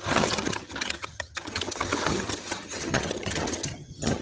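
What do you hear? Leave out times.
Clear plastic packaging crinkling and crackling as it is handled.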